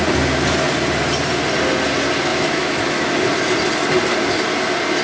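Light rail tram running along the track, heard from inside the cab: a steady rumble and hiss of wheels on rail and running gear.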